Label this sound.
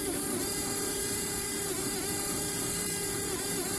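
wiper motor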